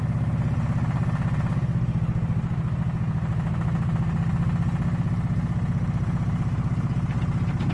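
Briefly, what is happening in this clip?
A homemade tractor's engine runs steadily as the tractor pushes dirt with its front blade.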